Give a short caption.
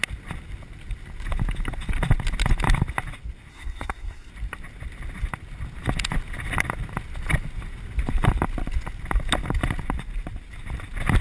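Mountain bike riding fast down a dirt forest singletrack: tyres rumbling over the ground with many quick rattles and clacks from the bike.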